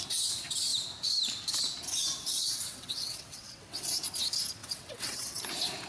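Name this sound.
monkey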